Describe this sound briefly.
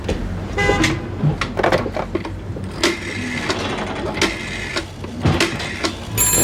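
Scattered clicks and knocks.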